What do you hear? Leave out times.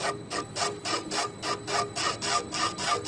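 Pencil point ticking against a black walnut platter blank spinning on a wood lathe: one tick.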